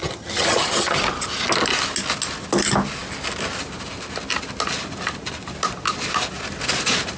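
Sheet of paper rustling and crinkling where it is caught in an RC car's motor pinion gear to set gear mesh, with light clicks of a hex driver and plastic parts being handled. The sharpest click comes about two and a half seconds in, and it is fainter after that.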